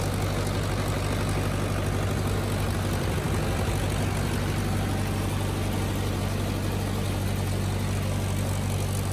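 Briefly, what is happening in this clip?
Mahindra 475 DI tractor's diesel engine running steadily, driving a rice thresher whose drum adds a dense, steady whir as paddy straw is fed through it.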